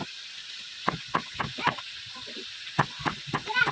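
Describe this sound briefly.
Chef's knife slicing red chillies on a wooden cutting board.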